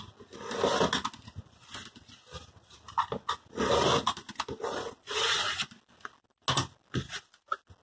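Rotary cutter slicing through layered cotton fabric along a ruler on a cutting mat, in several short rasping strokes, with a few light clicks and knocks near the end.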